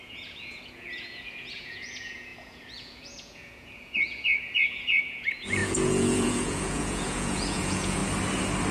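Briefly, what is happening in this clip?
Outdoor ambience in three abrupt cuts.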